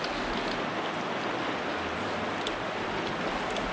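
Clear shallow river running over a stony bed, a steady rushing of riffle water, with a few faint clicks.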